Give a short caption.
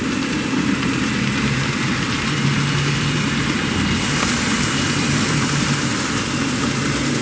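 N-scale model train of autorack cars running past on Kato track: a steady whir and rumble of the locomotive motors and the wheels rolling on the rails.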